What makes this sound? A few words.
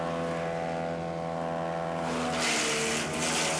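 wood chipper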